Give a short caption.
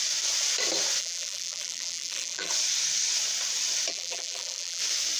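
Broccoli florets sizzling in hot oil in a pan, with a steady hiss.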